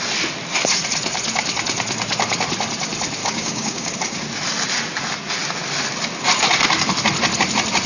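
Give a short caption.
A cloth rubbing fast across the printing plate of a laboratory gravure printing machine as the plate is wiped clean. It comes in two spells of quick scrubbing strokes.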